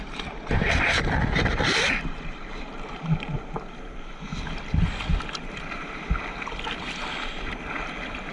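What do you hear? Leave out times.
Choppy sea water sloshing and splashing.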